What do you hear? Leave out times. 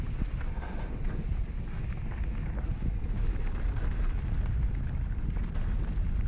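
Wind rumbling on the microphone of a mountain bike rider moving along a trail, with many small clicks and rattles from the bike and the ground under the tyres.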